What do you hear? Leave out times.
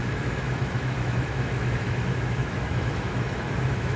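A car's engine and tyre noise heard from inside the cabin while cruising: a steady low hum with road rush, unchanging throughout.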